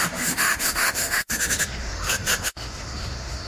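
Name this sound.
drawing on concrete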